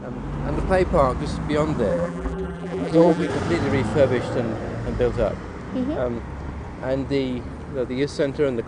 Efford Walk Two: Refurbished playpark - Refurbished playpark
Plymouth, UK